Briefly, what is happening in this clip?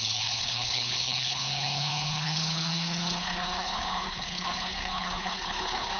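Rotax MAX FR125 single-cylinder two-stroke kart engine at racing speed, heard on board the kart.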